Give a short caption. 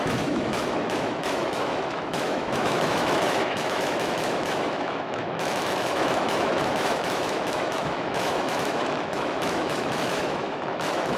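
Fireworks crackling and banging in a rapid, unbroken barrage of sharp pops, dense like machine-gun fire.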